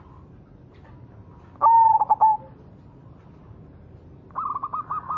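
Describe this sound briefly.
Zebra dove (perkutut) cooing.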